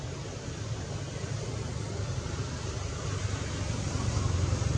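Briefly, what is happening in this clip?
Outdoor background noise.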